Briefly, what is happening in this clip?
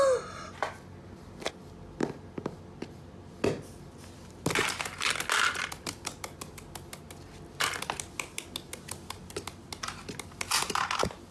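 Hands handling small toys, boxes and plastic packets on a hard floor: irregular taps, clicks and crinkling plastic as items are picked up and set down.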